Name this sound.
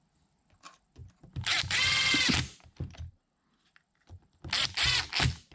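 cordless drill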